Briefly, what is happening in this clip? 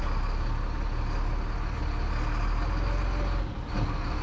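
Chenglong truck's diesel engine running steadily at low revs, heard from inside the cab while the truck slowly reverses a loaded flatbed trailer. There are a few brief knocks along the way.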